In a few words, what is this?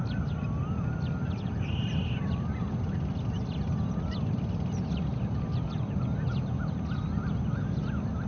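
crake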